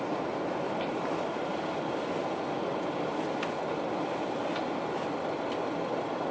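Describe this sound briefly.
Steady noise inside a car cabin as the car rolls slowly up a drive-through lane, with a few faint clicks.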